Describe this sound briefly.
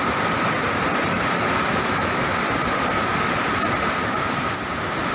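Waterfall's steady rushing roar of water plunging onto rocks and running over boulders.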